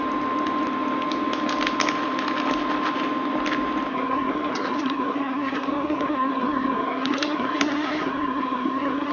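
A spoon stirring thick, bubbling chili in an enamelled cast-iron pot, with soft squishing and scattered small clicks and pops. Under it runs a steady hum with a thin high tone.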